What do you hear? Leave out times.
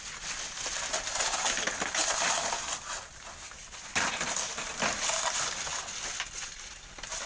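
Hoe scraping through volcanic sand and gravel, with sand and stones tipped and rattling into a steel wheelbarrow and through a hand sieve.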